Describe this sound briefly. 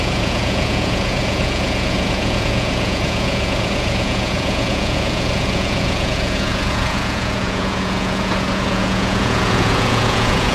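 Mazda AZ-Wagon's 660 cc three-cylinder engine starting on the key and settling into a steady idle.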